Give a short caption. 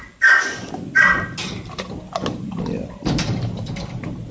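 Shelter dogs barking.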